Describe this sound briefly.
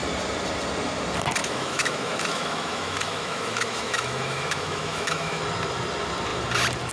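Handling noise from a camera being picked up and moved.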